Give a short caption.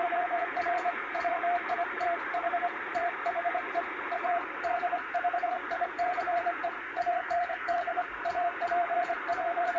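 Morse code (CW) on shortwave: a single mid-pitched tone keyed in a fast, unbroken stream of dots and dashes, half buried in a constant hiss of radio band noise.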